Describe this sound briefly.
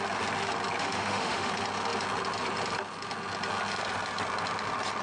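Stainless-steel meat grinder running steadily with a motor hum, crackling and crunching as bell pepper is forced through its auger and plate with a wooden pusher.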